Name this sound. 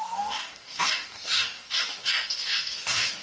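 dog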